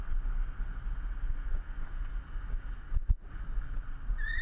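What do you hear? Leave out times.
Steady wind rush and rumble on a bicycle-mounted GoPro as the bike rides along a sidewalk, with occasional sharp knocks as it jolts.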